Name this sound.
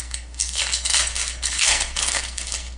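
card pack wrapper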